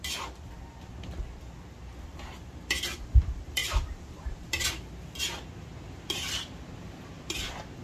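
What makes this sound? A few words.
wok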